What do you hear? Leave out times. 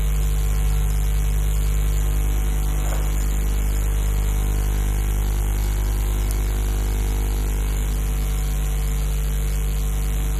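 Steady low electrical hum with an even hiss, unchanging throughout.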